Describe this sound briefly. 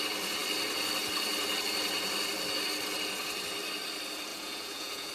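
BOKY benchtop drill press running with its twist bit cutting into a steel plate.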